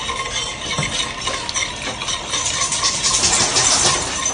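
Spatula stirring and scraping a thick mashed ube (purple yam) mixture around a stainless steel pan, growing louder about halfway through.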